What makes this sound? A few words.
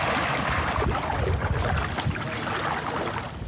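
water splashing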